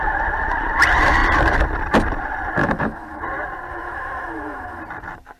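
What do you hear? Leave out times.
Electric motor and gear drivetrain of a Traxxas Stampede 4x4 RC truck whining under throttle.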